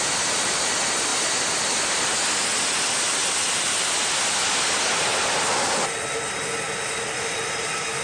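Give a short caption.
F-35B's F135 jet engine running, a steady roar laced with several high whining tones.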